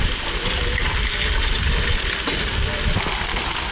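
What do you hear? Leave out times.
Bakwan (snakehead-fish fritters) frying in hot oil in a wok.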